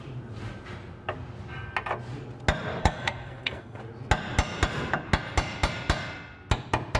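Hammer striking metal, tapping the new lower control arm of a 2003 Acura MDX into place to line up its bolt hole. A few separate blows come first, then from about halfway in a steady run of about three to four ringing strikes a second.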